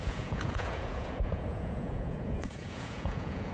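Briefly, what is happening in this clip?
Aerial fireworks shells bursting in a display: about seven sharp bangs at irregular intervals, over a continuous low rumble.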